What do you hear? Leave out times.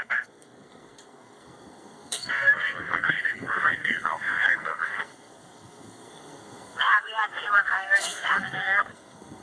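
Police and fire dispatch radio traffic from a scanner: three short, tinny transmissions of voices.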